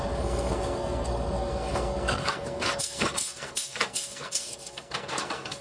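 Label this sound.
metal rack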